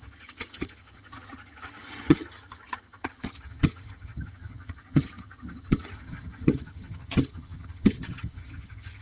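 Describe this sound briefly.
Steady high-pitched insect drone.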